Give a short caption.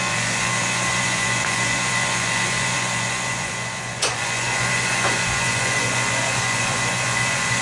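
Electric pump of a Buon Vino tabletop bottle filler running steadily with a whine, pumping sanitizer solution up through the filler into a bottle.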